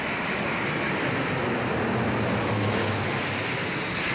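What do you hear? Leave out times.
Twin-engine jet airliners on landing approach fly low overhead, one after another.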